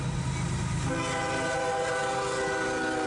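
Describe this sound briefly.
A CSX diesel locomotive's multi-chime air horn sounding a chord in long blasts for the grade crossing.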